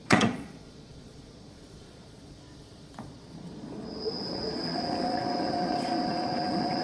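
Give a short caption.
Old Enterprise metal lathe being started.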